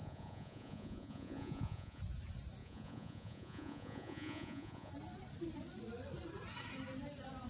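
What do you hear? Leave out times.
Insects' steady high-pitched drone.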